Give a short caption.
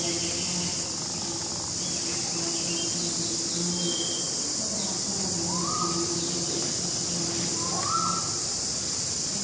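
Outdoor ambience dominated by a steady, high-pitched insect chorus.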